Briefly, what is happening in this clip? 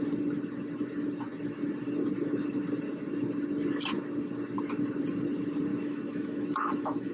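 A black spoon stirring a thin, milky pasta soup with green salsa in a nonstick pan: wet sloshing with a few light knocks of the spoon against the pan, over a steady low hum.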